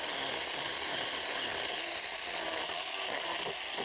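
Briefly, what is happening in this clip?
Saker battery-powered mini electric chainsaw running.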